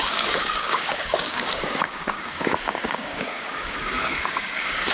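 Shallow creek water trickling and gurgling over stones, with scattered short clicks and knocks.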